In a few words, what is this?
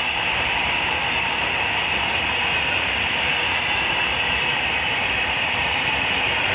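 freight train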